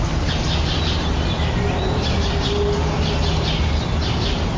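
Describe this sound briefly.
Small birds chirping.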